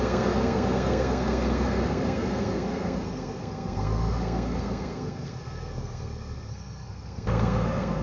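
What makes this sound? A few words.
backhoe loader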